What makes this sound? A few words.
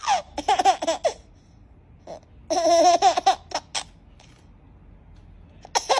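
baby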